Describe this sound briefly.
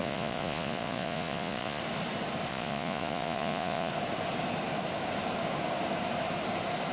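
Running noise inside a Tokyo Metro 1000 series subway car, a Toshiba IGBT-VVVF train with permanent-magnet motors, in the tunnel: a steady rumble of wheels on rail, with a faint tone that slowly rises in pitch.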